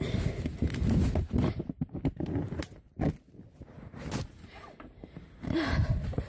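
Irregular crunching and thumping of footsteps wading through deep snow, with rustling as the camera is jostled. The crunching thickens in the last couple of seconds.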